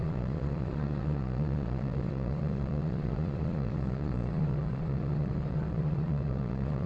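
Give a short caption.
Steady jet engine and airflow drone heard inside the cabin of an Airbus A319 in flight, with a strong low hum at a constant pitch.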